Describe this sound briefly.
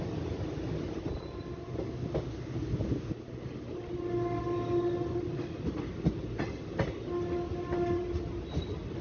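The train's electric locomotive air horn sounding repeatedly as the train runs.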